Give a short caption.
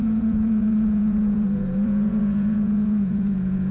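Racing motorcycle engine running hard at high revs, one steady note that drifts slightly lower with a couple of small dips.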